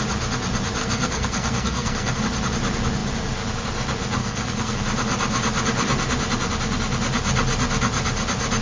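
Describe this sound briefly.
Coloured pencil shading lightly back and forth on paper: a faint, fast, even scratching of short strokes.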